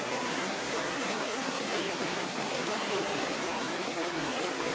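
Floodwater rushing along a flooded subway tunnel's track bed, a steady, loud rush of water.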